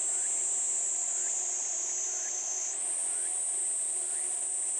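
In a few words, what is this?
insects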